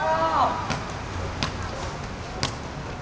Students are playing basketball, Sony PCM D50